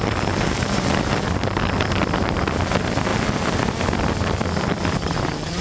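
Quadcopter drone's motors and propellers running with a steady buzzing hum as it sets down on a mesh table, mixed with wind noise from the propeller wash on its microphone. The hum rises slightly in pitch near the end.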